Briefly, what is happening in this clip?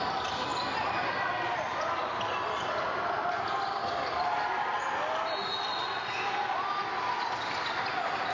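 Busy gymnasium during a basketball game: a basketball bouncing on the hardwood, sneakers squeaking, and many voices talking and calling out across the echoing hall.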